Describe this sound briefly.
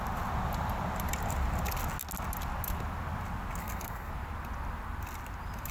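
European robin pecking at bird seed on a wooden post: a scatter of light clicks and taps.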